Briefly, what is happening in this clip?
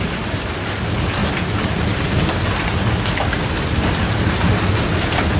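Heavy rain falling steadily under continuous rolling thunder, a deep rumble that never stops.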